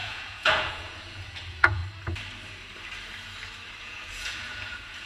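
Ice hockey sticks and puck clacking, with three sharp knocks in the first two and a half seconds, over a steady low hum in the rink.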